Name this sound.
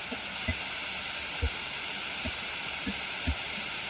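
mouse click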